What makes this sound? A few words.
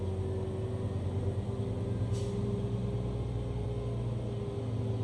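crane engine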